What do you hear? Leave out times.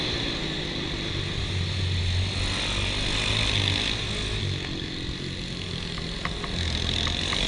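Kawasaki KLX110 pit bike with a 143 cc big-bore kit, its single-cylinder four-stroke engine ridden hard.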